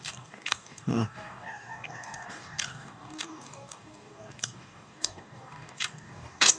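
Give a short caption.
Close-up chewing and eating sounds, with scattered sharp clicks and smacks, as a man eats cooked pufferfish and rice with his fingers.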